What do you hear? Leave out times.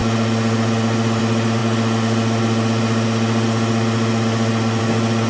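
Hematocrit centrifuge motor spinning the rotor at a steady speed during a test run, separating blood in capillary tubes. A constant hum that holds one pitch throughout, the motor speed set by a homemade thyristor–DIAC regulator.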